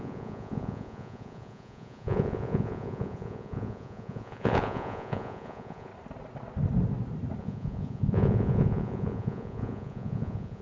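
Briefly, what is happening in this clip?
Steady rain.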